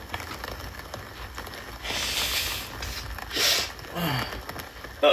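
A man belches once, short and loud, near the end, after a couple of brief hissing noises. He puts the belching down to a loose, cut throat muscle.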